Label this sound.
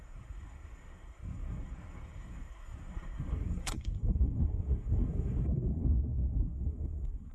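rifle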